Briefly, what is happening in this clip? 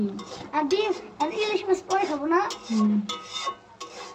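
A spatula stirring and scraping crumbly hilsa roe around a metal karahi, with squeaky scrapes and clatter against the pan over a light frying sizzle.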